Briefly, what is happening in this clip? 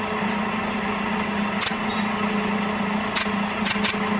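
A steady low machine hum runs throughout.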